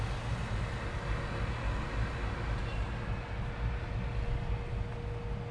G.T. Ketjenweg, Amsterdam, Nederland - Wasted Sound Albermalen
Wasted Sound of a factory
Noord-Holland, Nederland, 6 November 2019